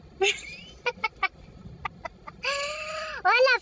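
A voice making chicken-like clucks: a few sharp clicks in the first half, then a held call and quick swooping calls near the end.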